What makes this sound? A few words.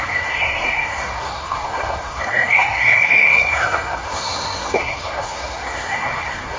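bird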